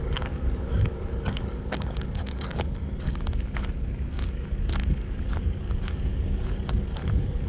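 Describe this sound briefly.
Steady low rumble of a car driving: engine and road noise.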